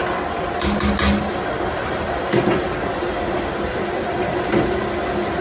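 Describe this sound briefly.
A spoon knocking against a stainless steel cooking pot.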